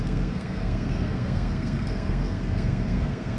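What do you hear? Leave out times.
Steady low outdoor background rumble with a faint steady hum throughout and a few small, faint ticks.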